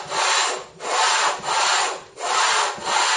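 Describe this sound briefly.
The base of a grass tree wood bowl rubbed in circles on a flat sheet of 60-grit sandpaper glued to thick chipboard, levelling the bottom.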